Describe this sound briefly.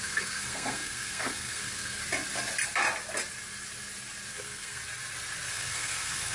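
Marinated chicken leg piece sizzling steadily in oil in a nonstick pan over a low flame.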